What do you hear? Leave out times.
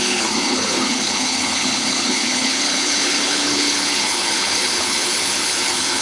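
CNC lathe machining brass bar stock: the spindle and drive motors whine with several steady tones while the tools turn and drill the part.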